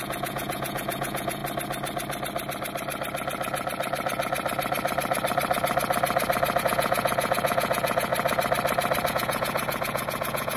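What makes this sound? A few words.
air engine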